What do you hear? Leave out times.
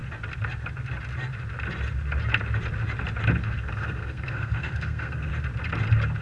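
Stock 1998 Toyota 4Runner driving over a dirt track, heard from a camera on its hood: a steady low engine and drivetrain rumble under a hiss of wind and tyre noise.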